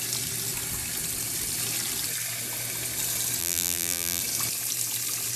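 Water running steadily from a tap, an even, unbroken rushing hiss.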